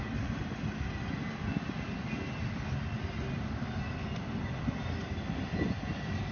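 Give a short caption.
Intermodal freight cars carrying highway trailers rolling past: a steady rumble of steel wheels on rail.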